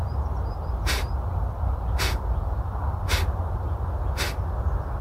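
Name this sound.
breathing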